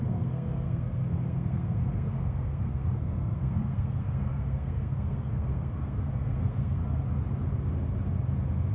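Two cars accelerating away down a drag strip, their engine notes fading into the distance over a steady low rumble.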